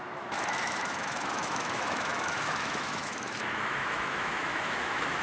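Street ambience: steady traffic noise from a nearby road, stepping up in level about half a second in.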